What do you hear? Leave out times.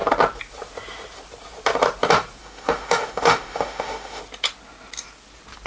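A screwdriver clicking and scraping against the plastic case and screws of a Commodore 1541-II disk drive as it is being unscrewed.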